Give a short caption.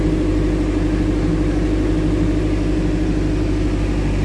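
Excavator diesel engine idling steadily.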